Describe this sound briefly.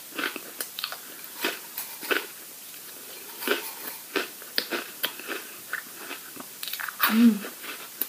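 Crackers being crunched and chewed with a full mouth, in short irregular crunches all through.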